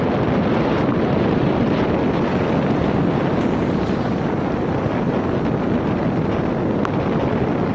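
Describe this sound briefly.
Steady rushing noise of wind buffeting the microphone of a camera on the roof of a moving car, mixed with tyres on a wet road.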